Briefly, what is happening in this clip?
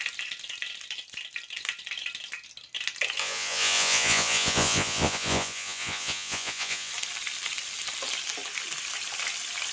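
Whole parrotfish frying in hot cooking oil in a nonstick pan.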